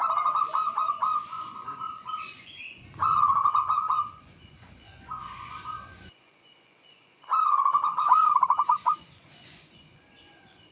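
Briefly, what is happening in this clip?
Zebra dove (perkutut) cooing.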